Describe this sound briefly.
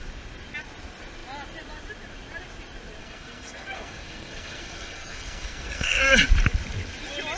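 Steady rush of water running down the lanes of a fibreglass water slide.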